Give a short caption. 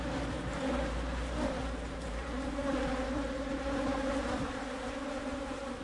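Honey bees buzzing in a dense, steady drone close around a head-mounted camera: an agitated colony during a hive inspection.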